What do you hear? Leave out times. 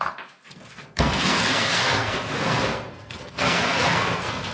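Plastic sheeting rustling and crinkling as it is pulled off a roll of sheet steel, with the steel sheet rumbling and scraping as it is handled and unrolled on a concrete floor.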